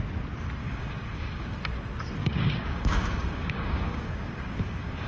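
A football being struck: a few sharp thumps of the ball, the two loudest about two and a half and three seconds in, with fainter ones scattered around them. A steady low rumble runs underneath.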